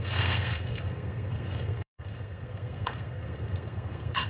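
Hands rubbing a wet spice marinade into whole fish, giving soft squishing sounds over a steady low hum. After a short break, a plastic bag rustles and a metal spoon gives two light clicks, the second and louder one near the end.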